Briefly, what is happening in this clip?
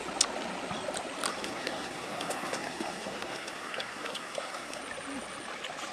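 Shallow creek water running steadily over rocks. A few sharp clicks stand out above it.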